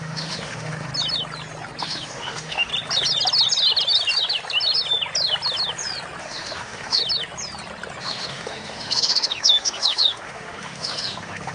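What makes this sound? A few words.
white-eye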